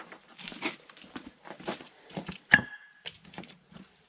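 Wooden roofing slats being handled and set on the greenhouse frame: scattered wooden knocks and scrapes, with one sharp clank near the middle that rings briefly.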